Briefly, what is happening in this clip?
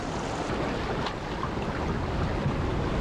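Sea surf washing against a rocky shore, with wind buffeting the microphone.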